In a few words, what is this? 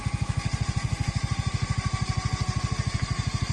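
ATV engine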